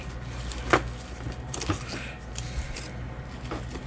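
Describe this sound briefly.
Stick-on lure eyes and their packets being sorted through by hand: scattered light clicks, taps and rustles.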